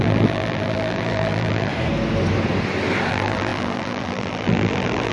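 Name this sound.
traffic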